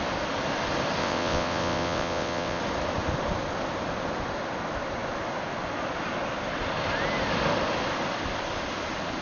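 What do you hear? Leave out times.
Shallow water washing over sand at the shoreline: a steady rushing that swells and eases, with some wind on the microphone.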